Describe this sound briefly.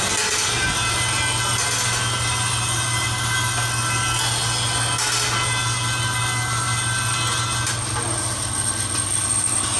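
Step feeder for axle shafts running.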